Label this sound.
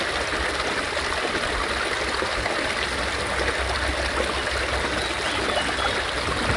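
stream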